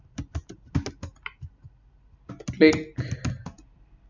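Computer keyboard being typed on in quick, irregular keystrokes, a short pause, then more keystrokes. A brief spoken word cuts in about three seconds in.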